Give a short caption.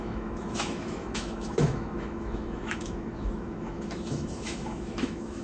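Soup being ladled from an enamel pot into a ceramic bowl: light knocks and clicks of the ladle and bowl against the pot.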